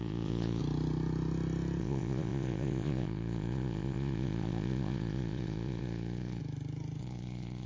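A small engine running steadily at an even low pitch, its lowest tone thinning out about six seconds in.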